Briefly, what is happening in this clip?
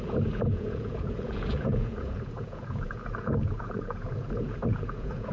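Lake chop slapping and splashing against the rotomolded polyethylene hulls of a Hobie Tandem Island trimaran under sail.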